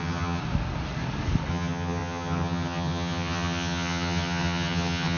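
Steady street traffic noise on a wet road: a continuous hiss with a low engine hum underneath.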